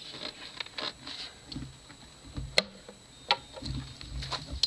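Rubber air-intake hose being worked off a plastic air-intake box by hand: scattered light taps and rubbing, with a few sharp plastic clicks, the loudest about three seconds in and a pair near the end.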